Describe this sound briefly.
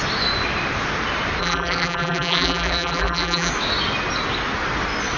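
Outdoor ambience: a steady hiss with small birds chirping now and then.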